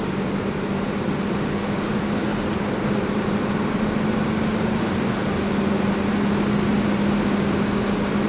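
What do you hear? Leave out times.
Road noise inside a moving car: a steady rush of tyre and wind noise with a low engine hum under it.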